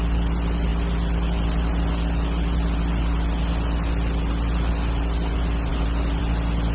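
Steady low electrical hum with an even hiss, unchanging throughout: the background noise of an old film soundtrack.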